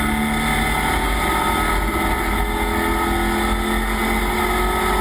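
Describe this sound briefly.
Race car engine heard from inside the caged cockpit, its pitch climbing and falling again and again as it accelerates and lifts through corners. Underneath is a steady rush of road and wind noise.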